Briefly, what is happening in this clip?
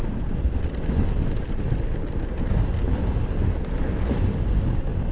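Steady wind rumble buffeting the microphone while a Honda PCX scooter rides at speed on a wet road, with the scooter's running noise underneath.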